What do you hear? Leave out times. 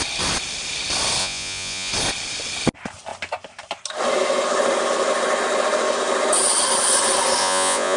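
Belt grinder running while a wooden knife handle is sanded to shape against the belt.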